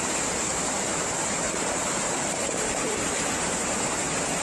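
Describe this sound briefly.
River water rushing and churning over rocks in shallow rapids below a weir, a steady, unbroken noise.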